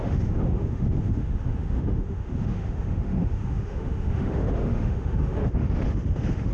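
Wind buffeting a helmet-mounted GoPro's microphone during a fast bicycle descent at about 27 mph: a loud, steady, low rumble of rushing air.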